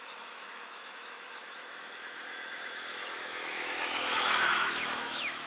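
A vehicle passing, swelling to its loudest about three-quarters of the way through and then fading, over a steady high buzz of insects, with a couple of faint bird chirps near the end.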